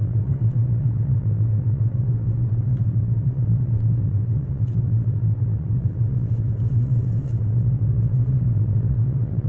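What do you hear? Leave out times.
Steady low rumble of road and engine noise inside a moving car, unchanging throughout.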